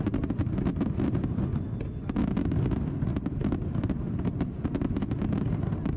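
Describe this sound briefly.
Aerial fireworks display: a dense, continuous barrage of rapid cracks and bangs from bursting shells over a heavy, steady rumble.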